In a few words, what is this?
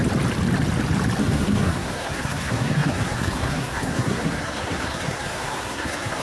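jet aircraft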